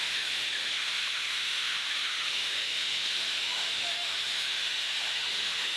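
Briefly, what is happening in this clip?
Beef pancakes deep-frying in a large pot of hot oil: a loud, steady sizzle, with faint voices underneath.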